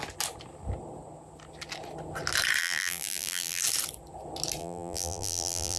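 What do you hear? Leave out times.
A hard plastic toy case being handled: two stretches of dense clicking and rattling.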